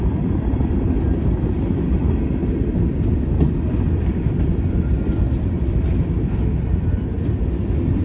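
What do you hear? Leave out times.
Grain hopper cars of a freight train rolling past close by.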